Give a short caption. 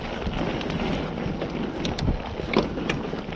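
Mountain bike rolling along a trail: a steady rush of tyre and trail noise with scattered clicks and rattles from the bike, and wind on the microphone.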